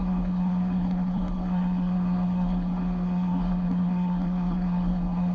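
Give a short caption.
Sport motorcycle's engine running at highway cruising speed with a steady note.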